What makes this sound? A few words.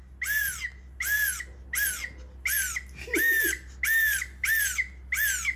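toy whistle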